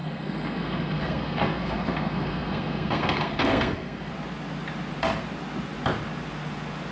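Plastic motorcycle windscreen and its mounting hardware being handled and set against the fairing: several short knocks and clicks, the loudest about three and a half seconds in, over a steady low hum.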